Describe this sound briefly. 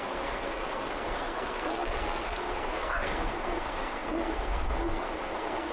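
Steady rushing of river water flowing through rapids.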